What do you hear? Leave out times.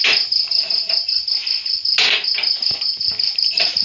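A cricket chirping in a steady, rapid pulsed trill that breaks off briefly now and then. Over it, a dog eating from a plastic bowl makes irregular sharp clicks and knocks, which are the loudest sounds.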